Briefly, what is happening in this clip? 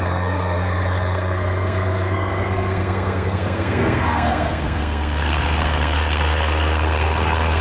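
Case IH 1455 XL's six-cylinder turbo diesel engine running steadily under load while pulling a reversible plough, growing gradually louder.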